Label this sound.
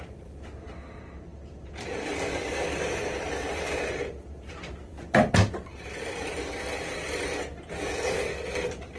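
leather cutter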